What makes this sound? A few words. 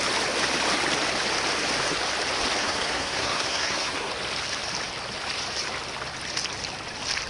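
stream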